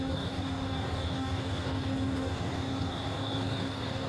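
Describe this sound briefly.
Amtrak passenger train's cars rolling past on curved track: a steady rumble with a low hum, and a thin, wavering wheel squeal high above it that comes and goes.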